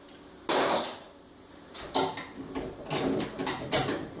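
Wooden knocks and handling sounds from a large plywood sheet being moved: one sharp knock about a second in, then a run of lighter, irregular knocks and clatter.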